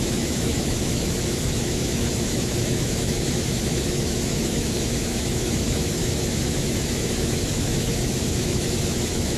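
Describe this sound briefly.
Misting equipment running steadily as it sprays a fog of treatment agent: a constant machine drone with a few low hum tones under a steady high hiss of spray.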